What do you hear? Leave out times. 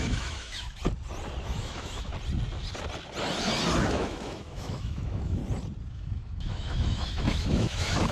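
Arrma Kraton EXB 1/8-scale RC monster truck driving hard on dirt.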